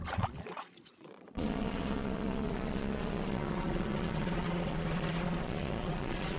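Helicopter flying right overhead: loud, steady rotor and engine noise that cuts in suddenly about a second in and cuts off suddenly at the end.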